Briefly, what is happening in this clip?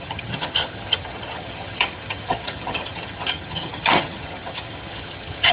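Small clicks and taps of a PCIe card and its metal bracket being worked down into an expansion slot of an open desktop PC chassis.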